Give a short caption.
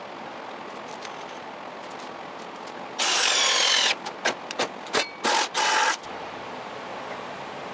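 Cordless drill boring holes through a quarter-inch steel bracket held in a C-clamp.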